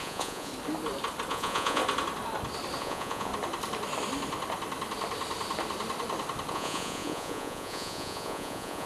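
Rapid, even mechanical pulsing, about seven beats a second, with a steady tone in it, over general railway-platform noise; it builds about half a second in and eases off near the end.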